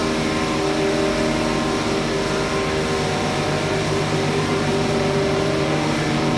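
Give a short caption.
Atta flour mill plant running: electric motors, belt drives and the bucket elevator make a steady machine hum with several held tones.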